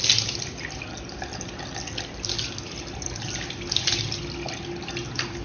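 Water running in a bathroom, with about four louder splashes as water is splashed over a face. A faint steady hum runs underneath.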